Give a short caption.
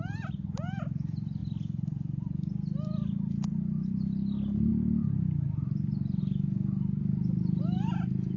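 Baby macaque crying.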